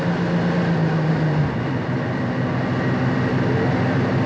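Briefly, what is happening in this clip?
Heavy bus diesel engine running under load, heard from inside the bus over steady road noise while overtaking.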